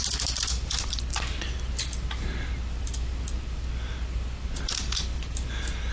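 Computer keyboard keystrokes, faint: a quick run of about ten key presses in the first second, the sound of text being deleted key by key, then a few scattered single presses.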